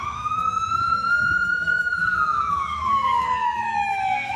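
Ambulance siren in its slow wail: one long rise in pitch over about two seconds, then a slower fall, starting to rise again near the end.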